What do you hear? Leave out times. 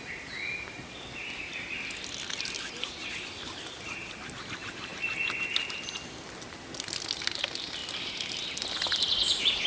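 A thin stream of water pouring from a bark-covered wooden spout.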